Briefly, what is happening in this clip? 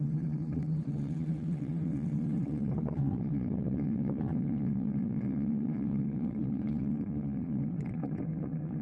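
Steady low rumble and hum of a bicycle rolling at an even speed, picked up by a bike-mounted camera: tyre and wind noise with no breaks.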